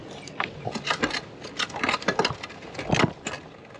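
Irregular clicks and rattles, with a few stronger low thumps about three seconds in: handling and riding noise picked up by a GoPro held in the hand on a moving bicycle.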